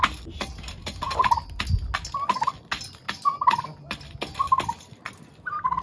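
Domestic turkeys calling, a short rising call repeated about once a second, six times in all, with many sharp clicks and taps in between.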